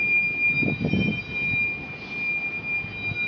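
Freight car wheels squealing against the rail as a train rolls past: a loud, steady, high-pitched squeal that sets in just after the start, over the low rumble and clatter of the wheels.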